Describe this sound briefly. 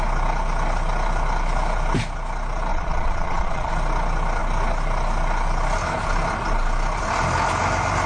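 Steady heavy truck-engine running sound, dubbed over toy trucks.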